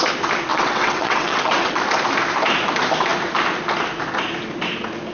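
Audience applauding, the clapping thinning out and fading over the last couple of seconds, with a steady low hum underneath.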